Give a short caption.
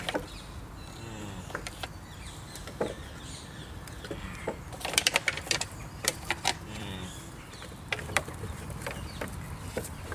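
Red deer stags' antlers knocking, clattering and scraping against a pile of dead branches, in irregular sharp clicks and knocks: the stags are rubbing their antlers on the wood to loosen them ahead of spring shedding.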